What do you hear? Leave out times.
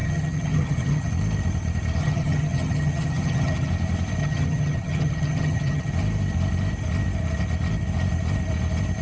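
Motorcycle engine heard on board.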